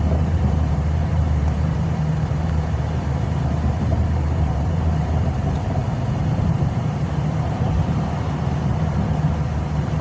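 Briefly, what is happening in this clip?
Steady low drone of a car's engine and tyre noise heard inside the cabin while driving at a constant pace.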